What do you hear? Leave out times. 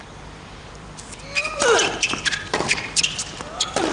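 Tennis rally on a hard court.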